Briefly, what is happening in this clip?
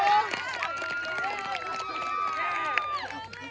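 Several people talking over one another in a group, a babble of voices with no clear words.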